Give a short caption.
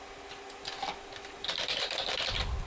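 Computer keyboard typing.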